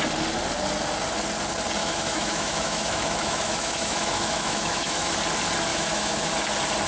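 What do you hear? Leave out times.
A truck's diesel engine runs steadily while a conveyor-belt trailer unloads gravel out the rear.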